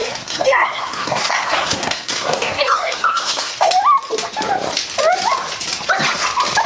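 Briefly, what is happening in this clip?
Several pugs squealing and whining in excitement, a constant run of short high cries that rise and fall and overlap one another: dogs worked up and eager for their morning breakfast.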